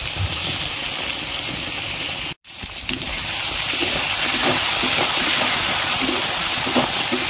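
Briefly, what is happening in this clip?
Chicken and potato curry sizzling as it fries down in a metal kadai.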